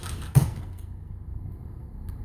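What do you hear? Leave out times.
QiYi Wuxia 2x2 speed cube being turned fast by hand: rapid plastic clicking in two flurries, each ending in a heavier knock.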